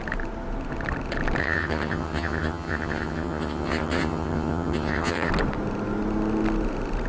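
Ford Bronco engine running as the truck drives a rough trail, with knocks and rattles from the cabin. The engine note climbs slowly as it picks up speed in the second half.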